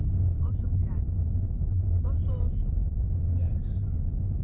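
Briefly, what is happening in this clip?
Car driving, heard from inside the cabin.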